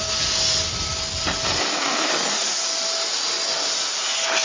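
Vacuum cleaner running steadily, sucking air through a corrugated plastic conduit to pull a bag-tipped string through it, with a faint steady whine; its low rumble cuts out about one and a half seconds in.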